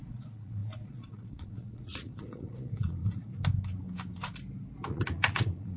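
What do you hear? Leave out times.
Scattered sharp clicks and light scrapes of a small screwdriver and plastic parts against an Asus A43S laptop's plastic bottom case, over a low steady hum.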